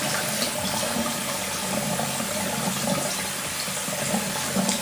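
Water running steadily from a tap into a sink, with a few faint ticks over it.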